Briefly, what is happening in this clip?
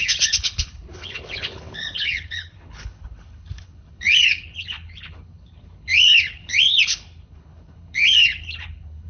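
Small aviary parrots calling.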